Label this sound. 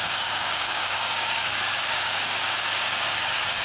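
rotary tool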